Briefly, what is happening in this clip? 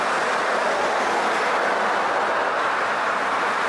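Steady city street traffic noise: cars and buses running past, an even rushing sound of engines and tyres.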